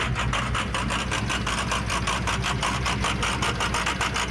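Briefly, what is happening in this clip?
Ford 6.0-litre Power Stroke V8 diesel running stuck at a high idle, with a rapid, even clatter and an audible miss: the sign of a failed lifter in an engine that is shot.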